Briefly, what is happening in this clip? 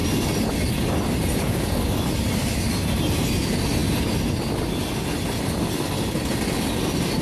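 Freight train's boxcars and tank cars rolling past close by: a steady, loud rumble and rattle of steel wheels on the rails, clicking over the rail joints.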